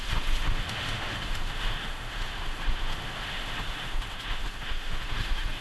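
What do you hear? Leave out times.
Wind rumbling on the microphone of a bicycle-mounted camera, with the hiss and crunch of tyres on a stony dirt trail and irregular knocks and rattles as the bike jolts over bumps.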